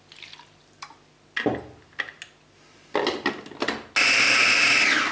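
Clicks and knocks as the lid is fitted onto a mini food processor bowl, then its motor runs in one loud steady burst of about a second, whizzing a thick kimchi paste of ginger, garlic, chili flakes and water, and winds down at the end.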